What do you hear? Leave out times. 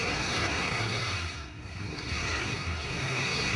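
Demolition derby car engines running and revving, their pitch rising and falling repeatedly.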